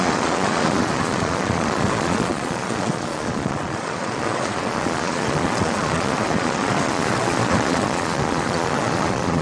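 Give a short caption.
Wind buffeting the microphone over river water washing against the shore, a steady noisy rush that swells and eases.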